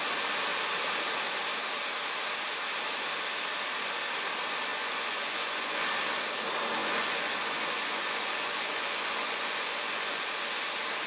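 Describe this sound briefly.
Fairchild J44 turbojet running with a steady rushing roar and a high whine, with a few brief dips in level.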